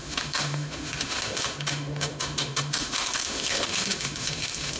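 Paper sachet of baking powder being torn and handled over a mixing bowl, its paper crinkling and ticking in a string of small, irregular clicks as the powder is shaken out.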